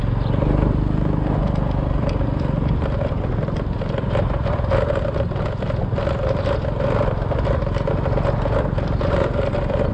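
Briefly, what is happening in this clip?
Small motorcycle engine running at a steady pace while riding a rough dirt track, with a steady hum and frequent rattles and knocks from the bumpy ground.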